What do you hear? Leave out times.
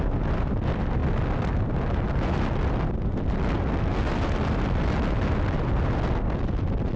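Wind buffeting the microphone of a phone riding along on a moving motorcycle: a loud, steady rushing that is heaviest in the low end and covers any engine sound.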